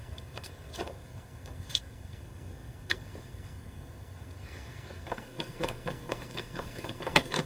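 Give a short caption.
Small assembly noises: a hand screwdriver driving small screws through a plastic battery holder and 3D-printed mounts into a wooden base, with scattered clicks, taps and scrapes.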